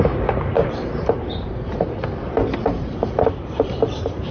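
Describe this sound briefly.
Hard plastic air filter box cover on a Vespa GTS scooter knocking and clicking as it is handled and pressed into place against the engine: around twenty sharp, irregular knocks.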